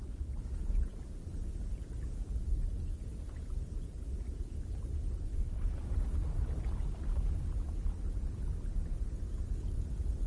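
Cold wind blowing, a deep rushing noise that swells and eases slightly.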